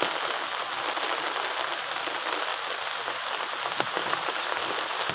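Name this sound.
rain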